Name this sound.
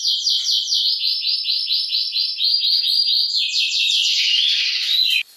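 magpie-robin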